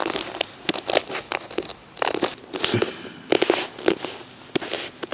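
Irregular clicks, taps and soft rustles of fingers handling a phone and tapping its touchscreen, close to the phone's own microphone. A faint steady hum sets in about halfway through.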